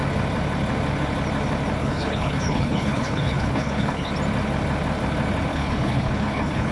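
Diesel engine of a five-axle Volvo tipper truck running steadily with its tipping body raised. The sound cuts off abruptly near the end.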